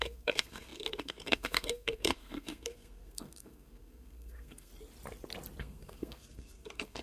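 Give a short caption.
Close-miked mouth and handling sounds of drinking from a plastic soda bottle.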